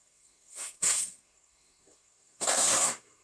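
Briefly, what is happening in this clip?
Wet concrete mix being poured into a dug trench in separate loads: six short scraping, sliding rushes.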